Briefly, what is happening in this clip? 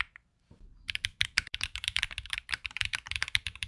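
Fast, continuous typing on custom mechanical keyboards: a dense stream of keystroke clacks, played on several boards in turn.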